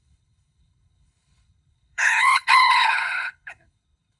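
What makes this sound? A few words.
rooster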